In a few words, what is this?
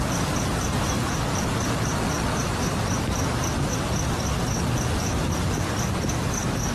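cricket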